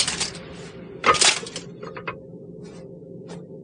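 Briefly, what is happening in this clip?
Scattered sharp crackles and clicks in short clusters over a faint steady hum.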